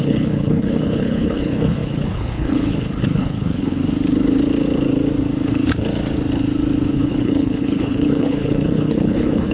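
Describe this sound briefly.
Trail motorcycle engine running at low to moderate revs, its pitch rising and falling with the throttle over a rough stony track. A few sharp knocks from the bike jolting over stones.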